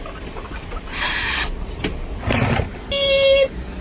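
Bus engine running, heard from the driver's seat inside the cab, with a knock about two and a half seconds in and a short, steady high-pitched tone near the end.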